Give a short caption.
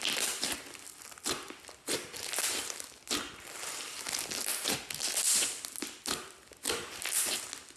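Hands squeezing, folding and stretching soft slime with small beads mixed in, making a rapid run of wet, sticky crackles and pops.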